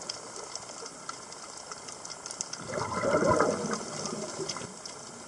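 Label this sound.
scuba bubbles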